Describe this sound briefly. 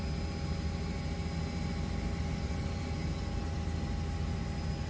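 Steady in-flight noise inside a helicopter cabin: engine and rotor running evenly, with a few steady whining tones above the low rumble.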